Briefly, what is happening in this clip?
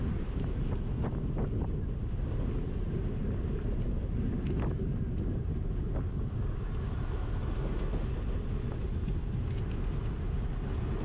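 Steady wind rumble buffeting a bike-mounted action camera's microphone while cycling.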